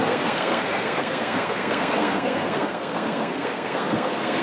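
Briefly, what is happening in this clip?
Steady rushing of sea and wind, rising and falling in gentle swells.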